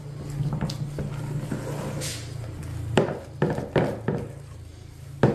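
A spoon stirring thick, heavy polvilho dough in a plastic bowl, knocking against the bowl several times in two quick runs, about three seconds in and again near the end, over a steady low hum.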